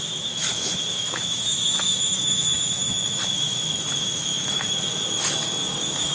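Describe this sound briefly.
Steady high-pitched insect buzzing in forest, unbroken throughout. Over it come irregular footsteps and sharp clicks from someone walking on a dirt trail.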